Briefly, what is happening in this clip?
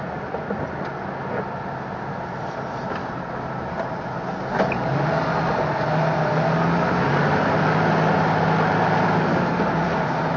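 MAN TGS 26.320 truck's diesel engine heard from inside the cab while driving, its note rising and falling as it pulls through the gears, over road and cab noise, with a few faint ticks.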